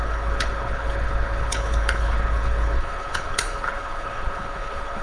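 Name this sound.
hand tool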